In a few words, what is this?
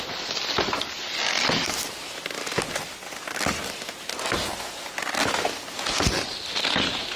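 footsteps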